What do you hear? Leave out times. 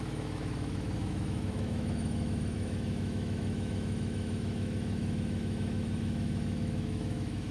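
Bauknecht 6 kg top-loading washing machine spinning, a loud steady drone with a strong low hum.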